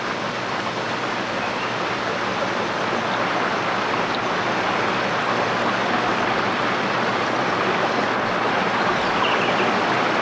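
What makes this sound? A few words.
water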